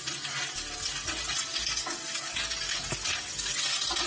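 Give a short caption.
Pointed gourd (patal) slices sizzling as they fry in a little hot oil in a non-stick pan. A wooden spatula scrapes and knocks against the pan again and again as they are stirred.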